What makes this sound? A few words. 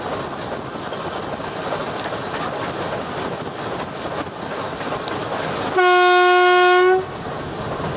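locomotive horn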